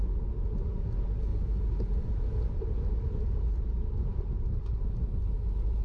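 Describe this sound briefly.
Steady wind rush and low rumble on the microphone of a GoPro riding on a racing bicycle at speed, with a few short sharp ticks.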